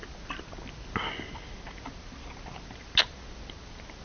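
A person drinking from a plastic shaker bottle: quiet sipping and swallowing noises, with one sharp click about three seconds in.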